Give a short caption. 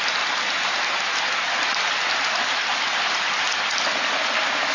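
Steady rain falling, with the occasional louder drop ticking out of the even hiss.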